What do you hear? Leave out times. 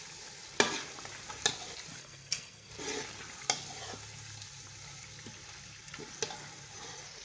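Boiled potatoes being stirred into a pot of frying egg masala with a steel ladle.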